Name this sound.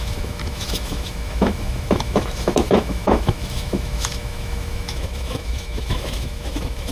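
hand handling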